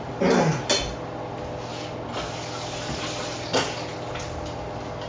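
Bowls, plates and spoons clinking at a dining table, a few sharp clinks over a steady faint hum.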